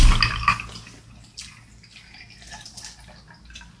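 Close-miked wet eating sounds: a brief, loud, moist burst lasting about a second at the start, then faint soft mouth clicks and smacks.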